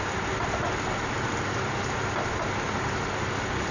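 Ginger and garlic sizzling in hot oil in a wok: a steady fizz with a few scattered sharp pops.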